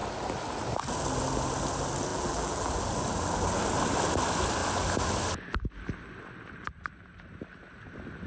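Heavy rain and rushing floodwater, a steady wash of water noise. A little over halfway through it cuts to a quieter rain hiss with a few sharp taps.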